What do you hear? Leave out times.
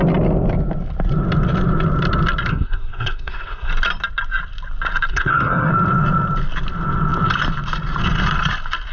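Muffled underwater sound of water gurgling and rushing past a diver's camera.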